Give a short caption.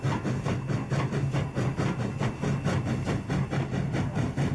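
Alco 0-6-0 steam locomotive running at speed, its exhaust beating fast and even.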